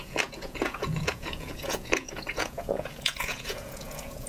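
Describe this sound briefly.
Close-miked wet chewing and slurping of saucy noodles and meat: a dense, continuous run of moist smacks and clicks from the mouth.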